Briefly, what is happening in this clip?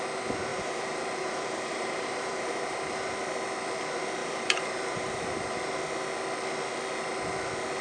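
A spoon stirring a thick sauce in a glass measuring cup, with a few sharp clinks of the spoon against the glass, over a steady machine hum.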